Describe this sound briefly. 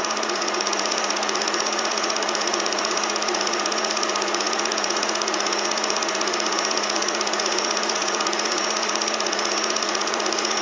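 Film projector running a reel of home movie film: a steady mechanical whir with a constant hum that does not change.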